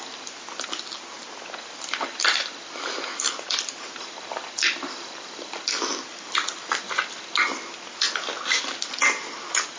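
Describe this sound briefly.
A man chewing and biting mouthfuls of flatbread, rice and roast chicken eaten by hand, with many short sharp mouth clicks at an uneven pace.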